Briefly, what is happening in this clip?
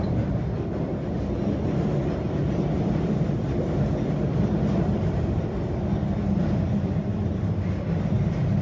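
Older MBTA Red Line subway car running through a tunnel: a loud, steady rumble of wheels on rails and car noise.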